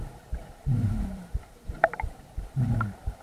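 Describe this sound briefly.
Muffled sound heard with the camera under the lake water.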